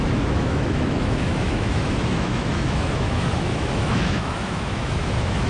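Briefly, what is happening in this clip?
Freefall wind rushing over a skydiver's helmet-mounted camera, a loud steady roar of air.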